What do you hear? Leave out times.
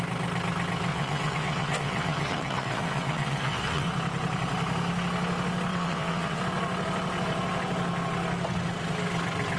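Snowplow tractor engine idling steadily.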